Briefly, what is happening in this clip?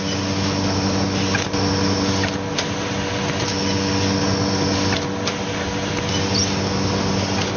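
Carton-making machinery running in a cardboard box factory: a steady machine hum with repeated clacks from the sheet feeder and slotting rollers.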